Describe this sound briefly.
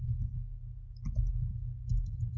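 Computer keyboard keys clicking in irregular, unhurried keystrokes as a line of code is typed.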